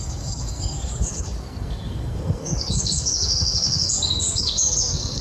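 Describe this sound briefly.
Woodland birds singing.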